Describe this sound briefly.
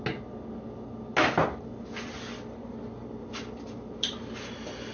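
Kitchen clatter of a wooden spatula against a metal skillet of cooked sausage crumbles.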